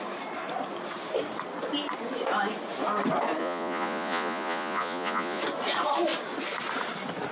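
Summer night ambience through an open window: a steady high chirring of crickets, with a few short sharp clicks and a faint voice about five and a half seconds in.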